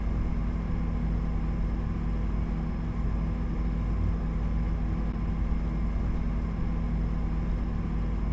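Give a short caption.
A steady, low machine-like hum with a deep rumble and a few constant higher tones over it.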